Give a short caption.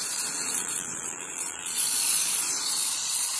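KiCA Jetfan handheld electric air blower running at speed: a high-pitched motor whine over a loud rush of air.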